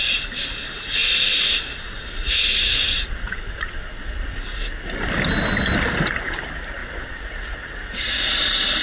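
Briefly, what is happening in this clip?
Scuba diver breathing through a regulator underwater: slow hissing inhalations alternate with louder, rushing bursts of exhaled bubbles, a few breath cycles in all.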